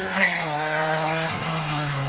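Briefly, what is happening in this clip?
Rally car engines revving hard through tight bends, the pitch climbing and dropping again and again with gear changes and lifts off the throttle, with tyres squealing at times. More than one car passes in turn, the first a Lada 2107.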